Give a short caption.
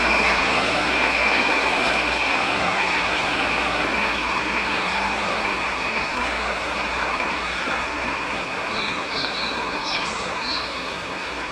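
DD16 diesel-hydraulic locomotive running light as it pulls away, its engine and running noise slowly fading, with a steady high wheel squeal on the curved station track.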